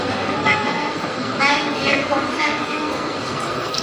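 A woman's voice through a microphone and PA system, echoing in a large hall, over a steady background hiss.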